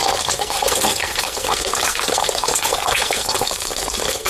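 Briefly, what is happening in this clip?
An egg frying in hot oil in a nonstick wok.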